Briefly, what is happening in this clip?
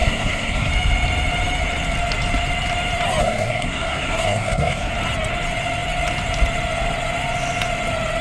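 Electric drive motors and gearboxes of a 24V ride-on toy Toyota Hilux whining steadily as it drives, over a low rumble.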